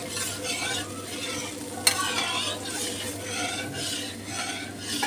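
Steel spoon stirring a cornflour slurry round a metal kadhai of hot ghee, scraping the pan in repeated strokes about twice a second, over a faint sizzle. One sharp tap of the spoon on the pan comes about two seconds in.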